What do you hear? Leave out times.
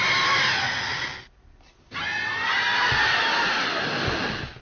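Two long, screeching monster roars with a short gap between.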